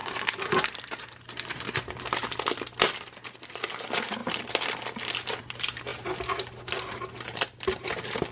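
Plastic snack bag crinkling and crackling as hands pull it open and crumple the wrapper, with dense crackles throughout.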